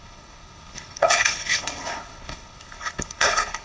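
Steel spoon scraping and clinking against a metal pot while scooping curry: a short clattering scrape a little past a second in, and a single sharper, louder clink near the end.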